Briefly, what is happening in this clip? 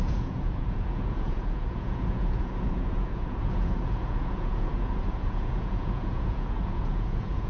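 Road and tyre noise heard inside the cabin of a Tesla electric car cruising at about 40 to 46 mph: a steady low rumble with a faint steady tone above it.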